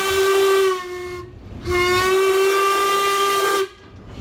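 Steam locomotive's whistle heard from the cab: a long blast that ends about a second in, then after a short break a second blast of about two seconds. Each blast is one steady tone that rises slightly in pitch.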